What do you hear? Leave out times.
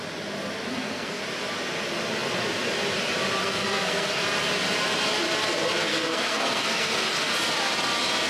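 Large Tesla coil switched on for a demonstration.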